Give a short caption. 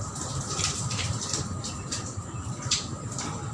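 Water from a garden hose spraying and splashing against a metal window grille and glass, a steady wash of water with many small spatters and knocks.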